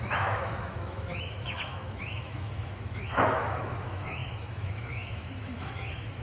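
Outdoor insect chorus: a steady high-pitched drone with short rising chirps repeating about once or twice a second. Two brief rustling swishes come through, about half a second in and, louder, about three and a half seconds in.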